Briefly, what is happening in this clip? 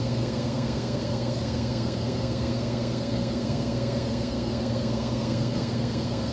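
Steady low machine hum with a faint hiss behind it, unchanging throughout.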